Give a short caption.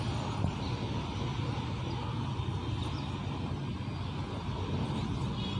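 Steady low background hum.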